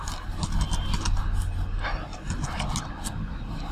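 Computer keyboard typing: irregular, quick key clicks as commands are entered, over a steady low rumble.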